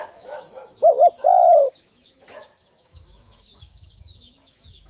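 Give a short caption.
Spotted dove cooing.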